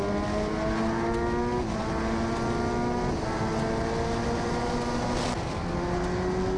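Kawasaki Ninja 1000SX's inline-four engine running hard at highway speed, its note rising slowly and stepping down in pitch three times, over steady wind rush.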